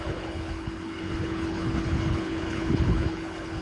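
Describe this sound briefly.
A steady motor hum with soft, irregular low knocks and rustles from a burger being eaten and handled.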